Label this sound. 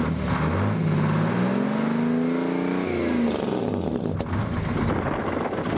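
diesel engine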